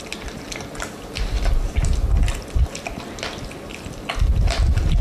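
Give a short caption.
Thickening cold-process soap batter being stirred by hand in a bowl: soft irregular clicking and scraping of the utensil, with a few dull bumps.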